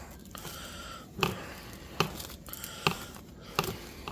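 A cloth wiping a plastic bird-cage tray, with about five short knocks as the tray is handled.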